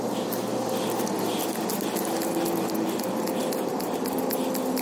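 Soft crackling and ticking of thread tape being handled and wrapped onto a white PVC threaded fitting, with one sharper click near the end.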